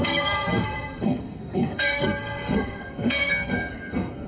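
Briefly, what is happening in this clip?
Tweetsie Railroad's narrow-gauge steam locomotive No. 12 pulling its train past.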